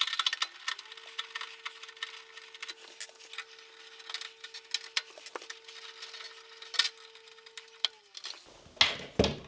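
Light metallic clicks and scrapes of a screwdriver undoing the bolts on a Daikin Altherma heat pump's sheet-metal cover, with a few sharper ticks and a faint steady hum underneath.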